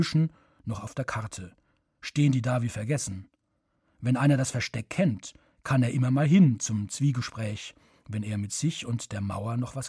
waddekath - hinter dem dorf
Produktion: Deutschlandradio Kultur/Norddeutscher Rundfunk 2009
Diesdorf, Germany, 8 August, ~21:00